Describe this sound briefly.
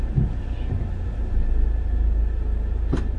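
Steady low rumble of a car in slow, stop-and-go city traffic, heard from inside the cabin, with a few faint clicks and knocks.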